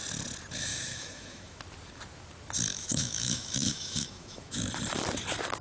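A sleeping dog snoring: three long, noisy breaths, the middle one with a quick fluttering rattle.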